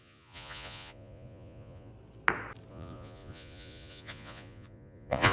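A sharp tap about two seconds in. Near the end, a kitchen knife crunches through toasted bread and knocks on the wooden cutting board; this is the loudest sound.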